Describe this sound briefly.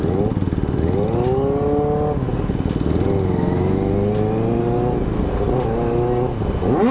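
Benelli motorcycle engine revved in repeated blips at low riding speed.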